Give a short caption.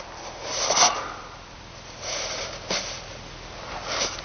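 Short rasping and rubbing noises as the crankshaft of a 1.6 L AKL four-cylinder engine is turned over by hand at the pulley.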